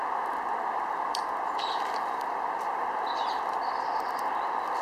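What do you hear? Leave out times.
Kindling burning in a small folding steel stick stove, crackling with scattered sharp pops over a steady hiss.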